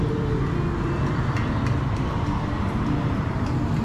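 Yamaha NMAX 155 scooter under way, its single-cylinder engine running steadily under loud road and riding noise.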